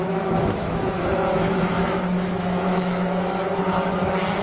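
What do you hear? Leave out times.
A pack of British Touring Car Championship cars, turbocharged 2.0-litre four-cylinder racing engines, driving through a corner one after another, their engine notes overlapping.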